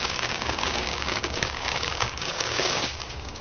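Plastic bag crinkling as packets of diamond-painting drills are handled, a run of soft crackles that eases off about two and a half seconds in.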